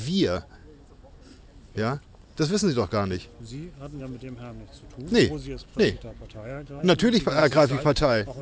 Sendung Radio FSK/Aporee in der Großen Bergstraße wird von der Polizei verboten. Teil 6 - 1.11.2009
Hamburg, Germany, November 2009